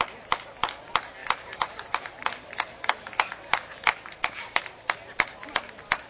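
One person clapping close to the microphone in a steady rhythm, about three sharp claps a second: applause from ringside for the dogs gaiting in the show ring.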